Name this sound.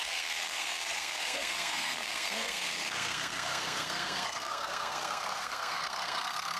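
power saw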